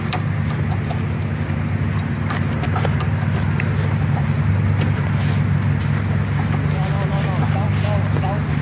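A golf cart running at a steady speed, heard from on board as a low, even hum with scattered clicks and rattles.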